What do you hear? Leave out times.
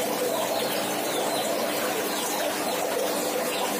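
Kerokan: a coin scraped repeatedly over the skin of a person's back, a soft rasping, with faint high squeaks throughout.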